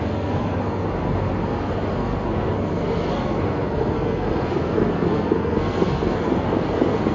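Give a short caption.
Diesel engine of a loaded cargo barge running at a steady chug as it passes close by.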